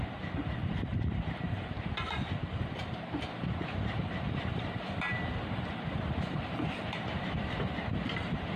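A steel spoon stirring and scraping rice in a steel pot gives four sharp metallic clinks that ring briefly. Under them runs a steady low rumble, which is the loudest sound.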